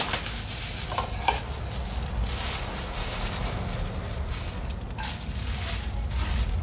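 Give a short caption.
Hot fish-and-fermented-fish broth being ladled from a pot into serving bowls.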